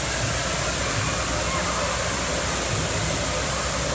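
Steady rush of water in an indoor waterpark: wave pool surf washing up the beach entry and a mushroom fountain pouring, with faint crowd voices underneath.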